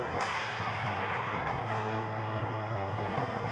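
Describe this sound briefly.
Ice hockey play in an indoor rink: skates scraping and carving the ice and sticks working the puck, heard as a loud, steady wash.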